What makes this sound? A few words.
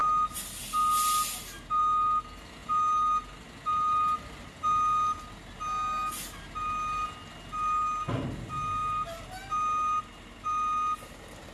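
hook-lift truck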